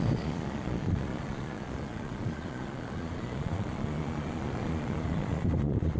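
Car driving slowly, heard from inside: a low, uneven engine and road rumble with gusty wind noise on the microphone. It swells louder about five and a half seconds in.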